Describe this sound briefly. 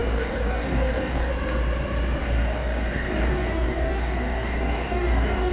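Electric commuter train pulling out of an underground station, heard inside the car: its traction motor whine climbs steadily in pitch as the train accelerates, over the constant rumble of the wheels.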